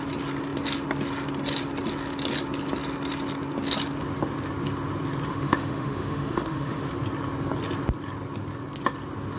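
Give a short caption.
Peanuts being roasted in a nonstick kadhai and stirred with a spatula: the nuts rattle and click against the pan with each stroke.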